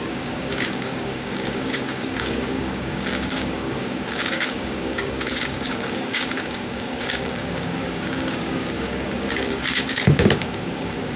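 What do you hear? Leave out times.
MF3RS2 3x3 speed cube being turned fast in a speedsolve: plastic layers clicking in rapid irregular bursts.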